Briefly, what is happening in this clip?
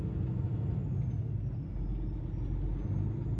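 Tractor-trailer's diesel engine heard from inside the cab, running steadily as the truck pulls away and drives on, with a faint high whine that rises and falls.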